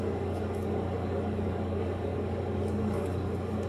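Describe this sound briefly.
Steady electric hum of a kitchen oven running, under a few sharp metal clinks of tongs against a baking sheet and soft wet handling as marinated chicken thighs are laid out on the pan.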